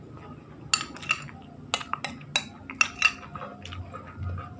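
Metal spoon clinking and scraping against a bowl as food is scooped up: about a dozen sharp clinks, some ringing briefly, starting about a second in.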